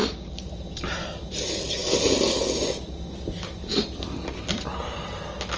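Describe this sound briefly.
A person eating Shin ramen noodles with chopsticks.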